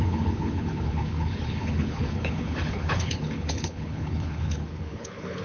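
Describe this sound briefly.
Crankshaft grinding machine running with a steady low hum as the crankshaft turns between its chucks.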